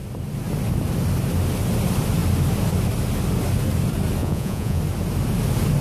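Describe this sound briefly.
Wind buffeting the microphone on the open deck of a moving harbour ferry, over a steady low rumble of the ferry's engine and water rushing past the hull.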